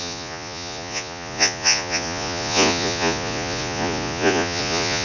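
A person chewing a crunchy rye cracker spread with apple jam: a handful of irregular, short crunches and clicks, over a faint steady low hum.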